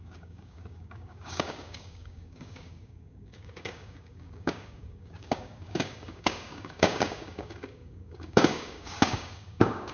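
VHS cassettes and their plastic cases being handled: a series of sharp plastic clacks and knocks, a few scattered early on and then coming thick and fast in the second half.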